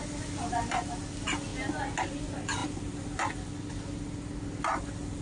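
Steel spoon stirring chickpea curry in a steel kadhai, with irregular sharp clinks and scrapes of metal on the pan about once a second over a low sizzle.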